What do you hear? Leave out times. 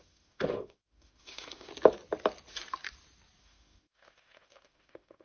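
Boiled water poured onto dry couscous grains in a bowl.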